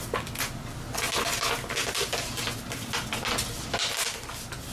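Packaging crinkling and crackling as it is handled: a paper coupon and a plastic ready-to-heat rice pouch. It comes as irregular sharp crackles, with the loudest clusters about a second in and again about four seconds in.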